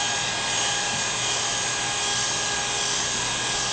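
Electric hair clippers running with a steady hum as they cut short hair on the back of a man's head.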